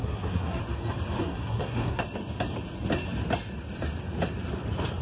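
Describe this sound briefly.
Covered hopper cars of a freight train rolling past: a steady low rolling noise of steel wheels on rail, with frequent irregular clicks and clacks as the wheels pass over the track.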